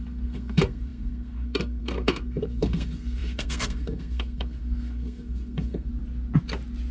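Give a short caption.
Scattered small clicks and scrapes of a screwdriver turning an electrical receptacle's mounting screws by hand, over a steady low hum.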